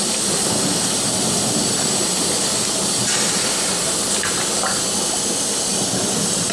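A large stainless-steel pot of court-bouillon (vegetable, wine and vinegar stock) simmering on the stove: a steady bubbling hiss with a few faint ticks.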